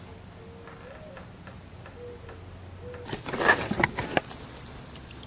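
Gloved hands handling a rubber coolant hose: a short cluster of rustles and clicks a little over two and a half seconds in, then a few small ticks.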